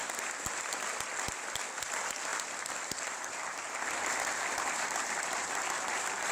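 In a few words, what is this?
audience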